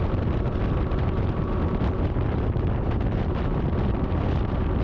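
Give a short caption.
Steady wind rushing over the microphone at road speed, over the even drone of a Can-Am Ryker 900's three-cylinder engine cruising.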